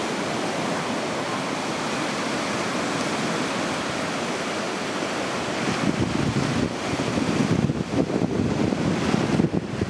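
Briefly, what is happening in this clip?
Surf washing and breaking on a sandy beach, a steady rushing hiss.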